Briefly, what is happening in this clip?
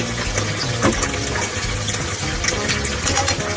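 Miso broth simmering in a frying pan.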